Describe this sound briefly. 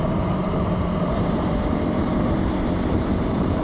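Honda CRF250X's single-cylinder four-stroke engine running under way, heard from on the bike with wind rush.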